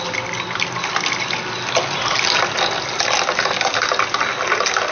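Boiled milk pouring from a steel vessel through a steel mesh tea strainer into a steel pan, trickling and splashing steadily with small metal clinks. It is being strained to catch the skin.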